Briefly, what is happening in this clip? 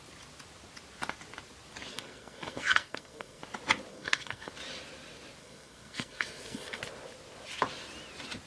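Paper, card and a cardboard box handled by hands: scattered light taps and clicks with short rustles of paper.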